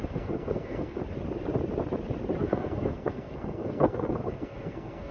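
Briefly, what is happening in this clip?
Wind buffeting the phone's microphone: a steady low rumbling noise that rises and falls in gusts, with snatches of voices nearby.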